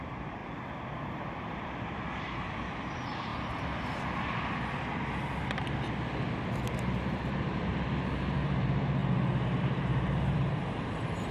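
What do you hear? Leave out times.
Steady road traffic noise, with light metallic clinks and scrapes from the wiper motor and steel linkage being handled.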